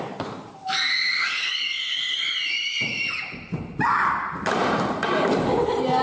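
A shrill, wavering scream held for about two seconds, then a few sharp thumps and a burst of noisy clatter.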